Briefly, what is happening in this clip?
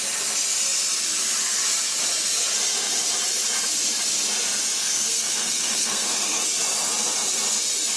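CNC plasma cutter torch cutting steel plate.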